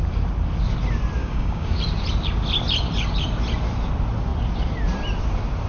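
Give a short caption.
Birds chirping.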